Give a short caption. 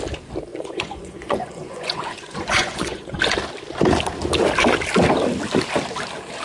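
Choppy sea splashing against a small wooden outrigger boat, with irregular knocks and thumps on the hull.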